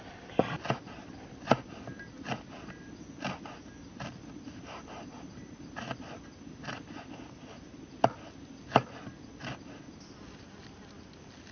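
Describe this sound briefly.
A steady high-pitched drone of insects such as crickets, with a steel cleaver knocking on a wooden chopping board now and then.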